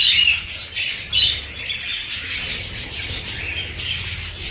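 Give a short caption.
A flock of budgerigars chattering, a steady tangle of many short high chirps with a few sharper single notes.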